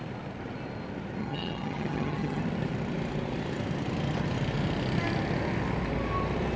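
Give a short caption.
Busy street traffic: a bus, motorcycles and cars passing, with short horn toots now and then.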